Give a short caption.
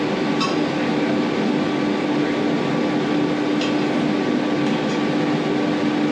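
A steady mechanical drone: a constant hum over a hiss, with a few faint clinks.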